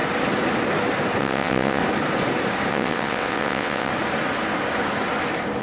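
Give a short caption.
Car ferry under way.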